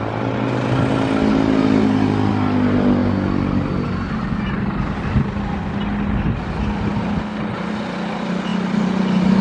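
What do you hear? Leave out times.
Airbus A330neo airliner's Rolls-Royce Trent 7000 jet engines at takeoff power through the takeoff roll and climb-out: a steady rumble with a droning whine.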